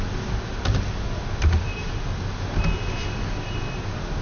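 A few scattered keystrokes on a computer keyboard, sharp single clicks about a second apart, as numbers are typed into a field.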